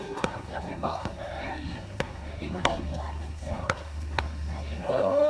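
A volleyball being struck again and again in an outdoor game: sharp, short smacks about half a second to a second apart, with voices talking in the background.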